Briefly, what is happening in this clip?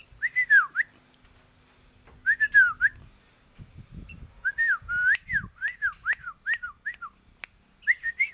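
A caged songbird singing in phrases of quick, clear whistled notes that swoop up and down, with short pauses between phrases.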